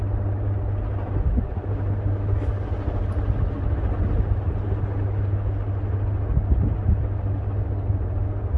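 Vintage Mistral 48-inch three-blade ceiling fan running at speed: a steady low motor hum under an even rushing of air from the blades.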